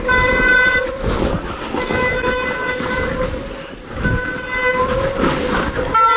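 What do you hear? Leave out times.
E-mountain bike riding down a rough, snowy trail.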